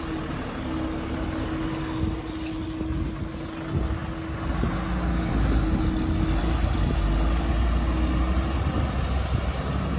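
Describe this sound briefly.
Diesel engines of a JCB backhoe loader and tipper trucks running steadily.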